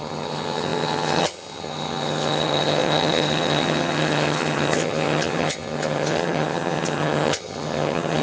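Sheet-metal wheel cabinet doors of a large bandsaw being shut and latched: a bang about one and a half seconds in and another near the end, with metal latch clicks in between, over a steady machine hum.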